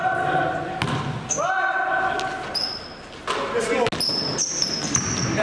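Basketball dribbled and bouncing on a gym floor in a large echoing hall, with sneakers squeaking in short high chirps in the second half. Two long held voice calls sound in the first half.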